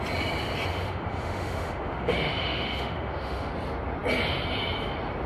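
A man breathing hard while lifting dumbbells, with three sharp, rasping breaths about two seconds apart over a steady low background hum.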